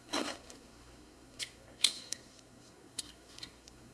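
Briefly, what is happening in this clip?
Metal apple corer twisted and pushed into the core of a raw cabbage, crunching and tearing the dense stalk in short bursts with quiet gaps between.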